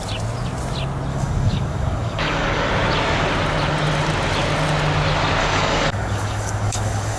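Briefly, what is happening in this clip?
Outdoor ambience: a steady low road-traffic hum with scattered short bird chirps.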